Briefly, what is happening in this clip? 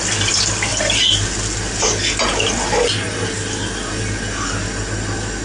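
A spatula stirring thin tomato sauce in a frying pan: faint sloshing of the liquid, with a few light knocks of the spatula against the pan.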